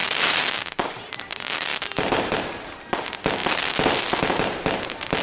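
Fireworks going off: a string of sharp bangs about a second apart, with dense crackling between them, dying down near the end.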